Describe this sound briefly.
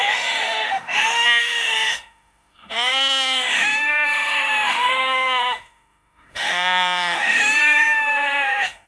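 Sheep bleating over and over, in runs of several bleats each.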